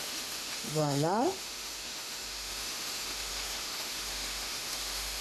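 Shell-on tiger prawns sizzling in a little olive oil in a nonstick frying pan over a gas flame just turned up: a steady frying hiss that grows a little louder near the end.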